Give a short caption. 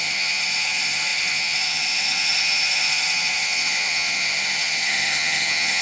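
Handheld rotary tool spinning a small sanding drum against a wooden saw handle: a steady high motor whine whose pitch wavers slightly as the drum bears on the wood.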